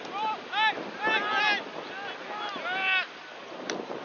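Wind buffeting the camera microphone, heard as a steady rumbling rush. Over it comes a run of short, high-pitched arched calls for about three seconds, and there is a single sharp click near the end.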